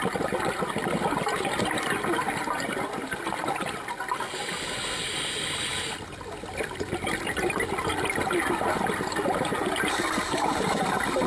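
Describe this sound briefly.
Scuba regulator breathing heard underwater.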